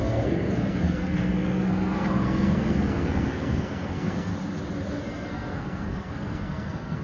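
Road traffic: car engines running and passing, with a steady engine hum that eases off about halfway through.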